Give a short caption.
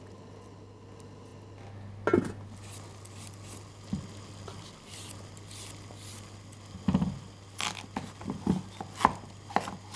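Kitchen work sounds.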